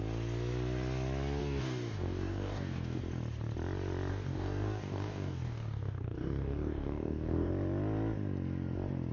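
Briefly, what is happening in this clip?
Small dirt bike engine revving up and down as it is ridden.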